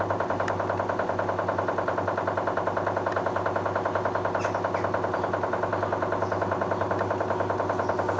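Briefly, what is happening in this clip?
LG F1222TD direct-drive washing machine running steadily, with a motor whine over a low pump hum.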